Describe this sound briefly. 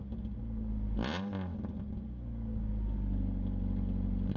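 1992 Honda Prelude's H23A1 four-cylinder heard at the tailpipe.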